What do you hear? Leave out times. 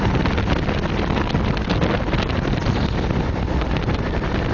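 Go-kart engine running hard as heard from the driver's seat, its pitch wavering up and down with the throttle through the corners, over a steady rush of noise.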